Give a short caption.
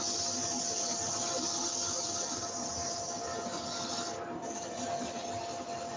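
150-grit abrasive held against a sycamore platter spinning on a wood lathe.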